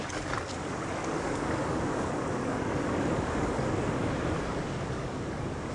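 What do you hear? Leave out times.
Wind gusting across the microphone over the noise of choppy sea, with a faint low drone from the engine of a small fishing boat out on the water.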